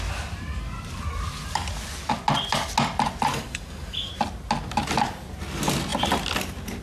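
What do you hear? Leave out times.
Screwdriver tip scraping and picking at dried, caked mud inside a disc player's chassis, in quick runs of sharp clicks and scrapes.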